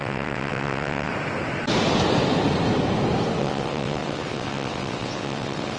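Steady rushing outdoor noise. It turns suddenly louder and brighter about two seconds in, then settles back over the next second or two.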